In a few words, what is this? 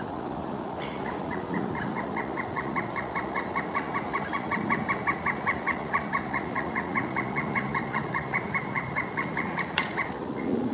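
woodpecker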